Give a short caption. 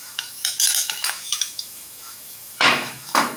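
A spoon and glass dishes clink lightly a number of times.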